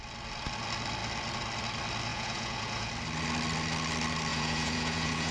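Benchtop mini mill running steadily, its dovetail cutter milling the root of a quick-change tool holder's dovetail to open it up a few thousandths for the tool post. A lower steady hum joins about three seconds in.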